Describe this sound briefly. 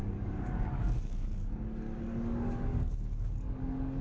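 Porsche 996's flat-six engine heard from inside the cabin, pulling hard on track.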